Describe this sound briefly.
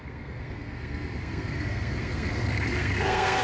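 Freight train locomotive horn blowing a multi-note chord over the train's steady low rumble.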